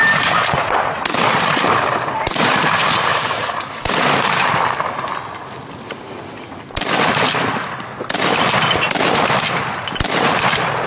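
About eight rifle shots from a POF P308 semi-automatic rifle in .308, fired one at a time with pauses of one to three seconds between them. Each shot is followed by a long, fading echo off the surrounding terrain.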